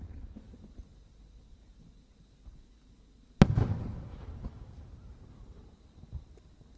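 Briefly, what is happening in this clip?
Japanese aerial firework shells booming.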